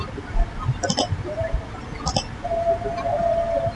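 Computer mouse clicking: two quick double-clicks, about a second in and again a little over two seconds in.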